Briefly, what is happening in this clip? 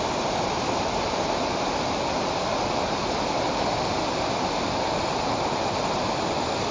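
Waterfall pouring over a rock face.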